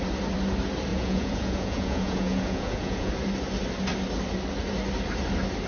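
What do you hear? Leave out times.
Dixiana, a Lima Shay geared steam locomotive, and its train running along narrow-gauge track, heard from aboard: a steady rumble with a constant low hum.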